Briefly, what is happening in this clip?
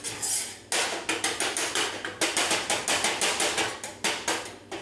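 A metal utensil stirring and scraping breadcrumbs and melted coconut oil in a small stainless steel saucepan. It starts as soft scraping.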